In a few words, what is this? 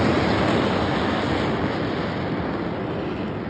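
jet aircraft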